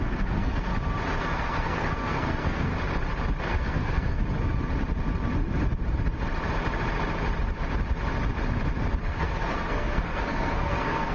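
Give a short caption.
A 2004 Freightliner FL80's Cummins ISC six-cylinder diesel running steadily while it powers the Prentice grapple's hydraulics as the boom swings, with a steady high whine over the engine rumble.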